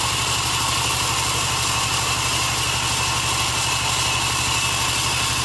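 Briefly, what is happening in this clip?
Large vertical band saw running steadily while its blade rips lengthwise through a timber plank, a constant low hum under a steady high whine.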